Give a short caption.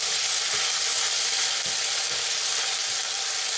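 Ground onion paste sizzling in hot oil in a stainless steel pot while being stirred with a wooden spoon.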